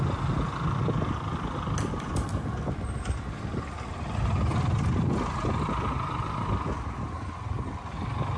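Motorcycle engine running as it rides slowly through street traffic, with other vehicles around.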